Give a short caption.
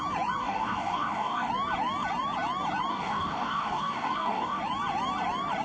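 Emergency vehicle sirens sounding together.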